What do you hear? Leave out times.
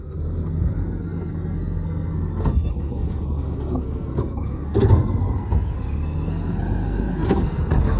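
Natural-gas front-loader garbage truck with a Curotto-Can arm running while its hydraulics lift a recycling cart over the cab and empty it, with a whine that rises and falls and several sharp clanks and bangs from the cart and arm.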